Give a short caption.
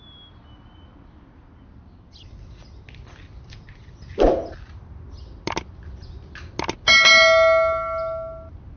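Small birds chirping on and off.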